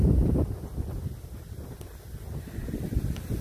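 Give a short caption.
Wind buffeting the microphone in uneven gusts, a low rumbling rush that swells and eases throughout.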